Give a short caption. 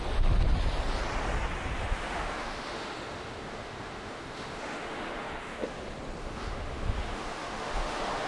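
Surf washing up a sandy beach.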